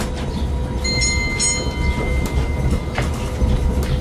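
Rubber-tyred tourist road train rolling slowly over cobblestones: a steady low rumble from the tractor and open carriages, with scattered rattles and knocks from the carriages.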